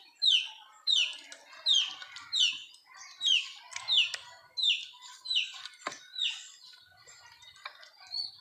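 A chick peeping over and over: short, high, downward-sliding peeps, about three every two seconds, growing fainter near the end.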